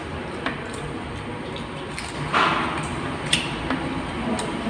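Steady background room noise with a few faint sharp clicks and a short hiss about two and a half seconds in.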